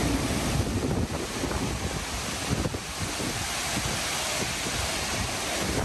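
Hurricane-force wind gusting with heavy rain, the wind buffeting the microphone with a loud, steady low rumble.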